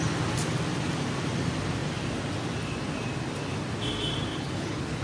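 Steady outdoor background noise, a low rumble under a hiss, with a few faint, short high chirps. The kittens' play-fighting makes no distinct sound.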